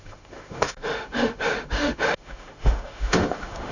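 A woman panting in quick, short breaths, about three a second, starting about a second in. There are two low thumps about three seconds in.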